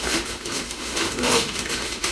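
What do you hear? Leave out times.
Clear plastic packaging bag crinkling in irregular crackles as it is handled around a tablet case.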